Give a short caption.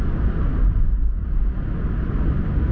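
Steady low rumble of a car driving through a road tunnel, heard from inside the cabin: engine and tyre noise on the road surface.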